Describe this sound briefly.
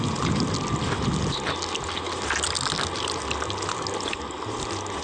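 Pork sausage fat sizzling and crackling in a frying pan on a camp stove as raw eggs are cracked into it.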